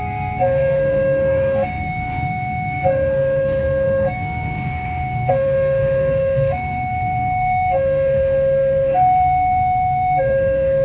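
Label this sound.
crossing alarm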